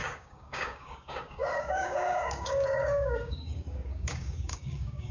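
A rooster crows once, a call of about two seconds starting near one and a half seconds in, the loudest sound here. Around it come short clinks and splashes of a metal spoon scooping water in a plastic tub.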